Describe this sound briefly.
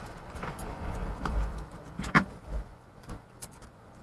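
Handling noises while working on an iMac's display panel and its adhesive backing strips.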